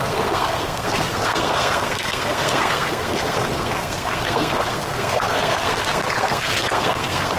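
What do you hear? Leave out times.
Small waves of a calm sea lapping and splashing against shoreline rocks in an irregular rhythm.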